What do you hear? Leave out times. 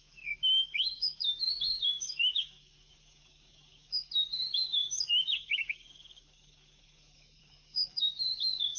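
Oriental magpie-robin (kacer) singing.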